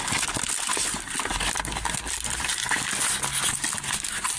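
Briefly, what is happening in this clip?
Cardboard box and plastic packaging being handled and rummaged through, an irregular run of rustles, crinkles and small knocks.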